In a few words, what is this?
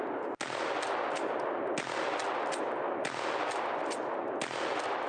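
shotgun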